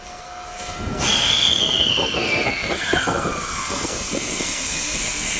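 Electric subway train running through the underground station. About half a second in its noise swells, and a high motor whine falls steadily in pitch over a few seconds as it slows, over wheel and rail rumble and hiss.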